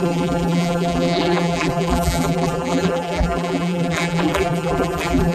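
Handling noise of a phone being picked up and moved: scattered sharp clicks and knocks from fingers and the casing close to the microphone, over a steady kitchen hum.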